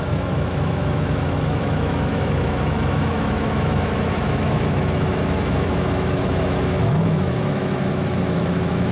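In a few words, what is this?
car engine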